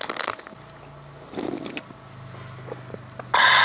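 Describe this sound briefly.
A man chewing a spicy Thai snack stick.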